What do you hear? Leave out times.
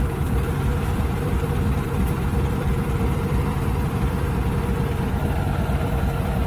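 Kubota DC93 rice combine harvester running steadily: a constant engine drone with an even, higher-pitched hum from its machinery.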